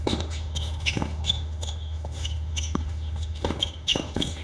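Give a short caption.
Tennis rally on an outdoor hard court: sharp racket strikes on the ball and ball bounces, with short high chirps among them.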